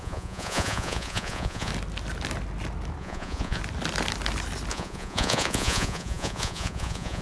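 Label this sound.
plastic bag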